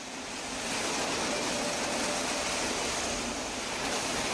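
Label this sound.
ocean waves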